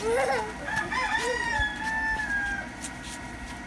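A rooster crowing once: a short choppy start, then a long held note that sinks slightly in pitch before it ends, about three seconds in.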